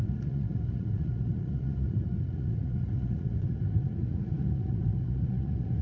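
Boeing 747 jet engines running, heard from inside the cabin as the airliner rolls along the runway: a steady deep rumble with a faint steady whine over it.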